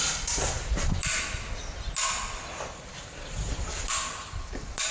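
Five sharp clicks and knocks at irregular spacing, some followed by a brief rustle of noise; the last is a thin, sharp click.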